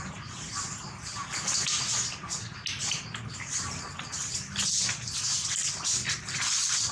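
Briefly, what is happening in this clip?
Dry leaf litter crackling and rustling in irregular short bursts as macaques shift and pick at leaves on the forest floor.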